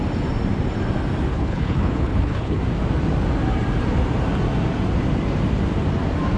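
Steady low rumble of the background noise in a large indoor transit concourse, even throughout with no distinct events.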